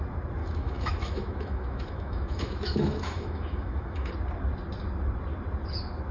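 Splendid parakeets' feet scratching and clicking on a wooden nest box, with one sharper knock about three seconds in as a bird lands on the box. A brief faint chirp comes near the end.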